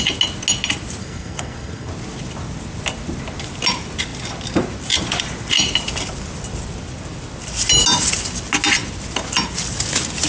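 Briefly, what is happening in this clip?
Screwdriver prying the rubber dust boot off a drum-brake wheel cylinder: scattered metallic clicks, scrapes and clinks of the blade against the cylinder and brake hardware, in bunches with short pauses between.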